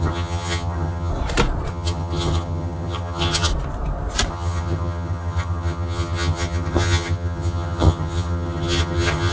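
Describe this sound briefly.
Plastic compact discs being slid into the elastic slots of a fabric sun-visor CD holder: scattered light clicks and scrapes.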